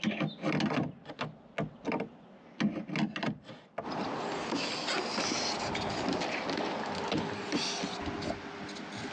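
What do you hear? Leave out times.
Irregular knocks, clunks and clatter of wood and hardware being handled while a shelf is fitted, with a few short mechanical bursts.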